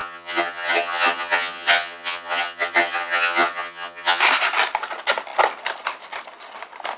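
Cardboard toy box being torn and pulled open by hand: irregular rips, scrapes and crinkles of the flaps, with a few louder rips.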